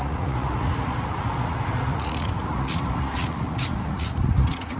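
Hand ratchet wrench clicking in short back-strokes, about two a second, while running in the brake hose banjo bolt on a caliper.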